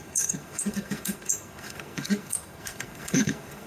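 Screwdriver working the screw of a small metal clamp being undone: irregular light metallic clicks and taps, some with a brief high ring.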